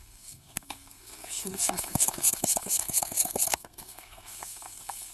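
Hand sprayer misting strawberry plants: a quick run of short spray hisses with clicks, about five a second, from about one to three and a half seconds in, then a fainter steady hiss.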